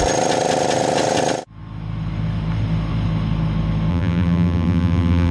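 The 1931 Maikäfer prototype's 200 cc single-cylinder two-stroke engine running, until the sound cuts off abruptly about one and a half seconds in. After a brief silence, a faint steady low hum slowly grows louder.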